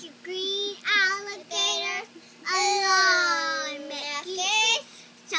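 A young girl singing unaccompanied in short phrases, with a long held note in the middle that slowly drifts down in pitch.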